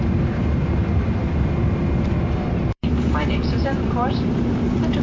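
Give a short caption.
Airliner cabin noise.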